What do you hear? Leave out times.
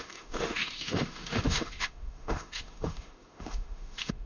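Footsteps crunching on loose rock and gravel.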